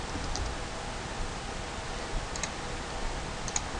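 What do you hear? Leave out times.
Scattered clicks of a computer mouse and keyboard keys, about a dozen, some in quick pairs, over steady hiss and a faint steady hum.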